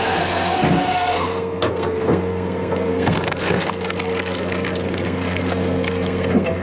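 Saw bar of a Halverson skid-steer firewood processor cutting through a log, cutting off sharply about a second in. The cut round then knocks into the splitter and is forced through the wedge, with a long run of wood cracking and splintering. Under it all is the steady drone of the John Deere 317G compact track loader's engine and hydraulics.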